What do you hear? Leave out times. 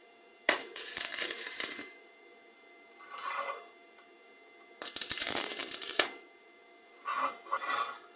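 Stick (arc) welder's arc crackling in four separate short welds.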